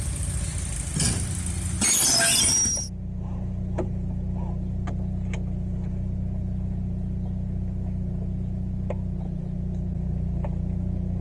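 Car engine running, with a loud, sharp crash lasting about a second some two seconds in. After the crash the engine idles steadily, heard from inside the car's cabin, with a few faint clicks.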